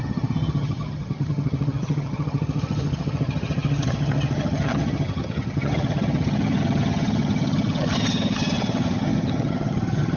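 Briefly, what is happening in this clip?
An engine running with a fast, even beat.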